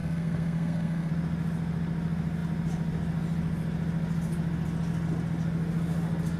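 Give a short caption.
Class 156 Super Sprinter diesel multiple unit heard from inside the passenger saloon, its underfloor Cummins diesel engine running under power with a steady low drone.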